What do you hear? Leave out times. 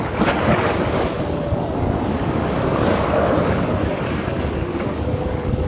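Sea surf breaking and washing up a sandy beach, with wind buffeting the microphone.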